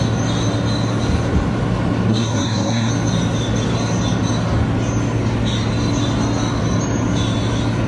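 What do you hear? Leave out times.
New York City subway J train running on the elevated line, heard from inside the car: a steady rumble with a low hum.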